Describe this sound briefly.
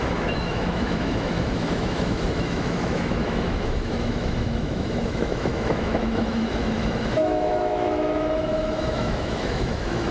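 NJ Transit electric train moving through a station with its multi-note horn.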